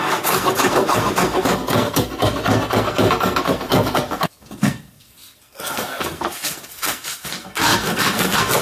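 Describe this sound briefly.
A spokeshave shaving down a wooden axe handle in quick, repeated scraping strokes as the handle is roughed out to shape.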